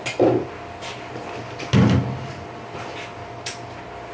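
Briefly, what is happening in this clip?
Handling knocks of a plastic backpack leaf blower being shouldered and moved about, engine off.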